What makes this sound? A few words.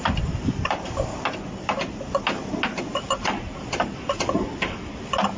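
wrench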